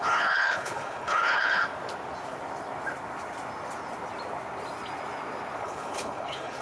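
Hooded crow cawing three times, about a second apart, each caw about half a second long.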